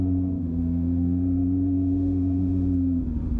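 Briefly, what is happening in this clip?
Kawasaki Z800's inline-four engine running under way, heard from the rider's seat.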